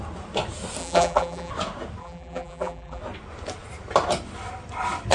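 Scattered light knocks and bumps on a wooden floor and furniture as a child moves about on hands and knees, with one louder thump about five seconds in.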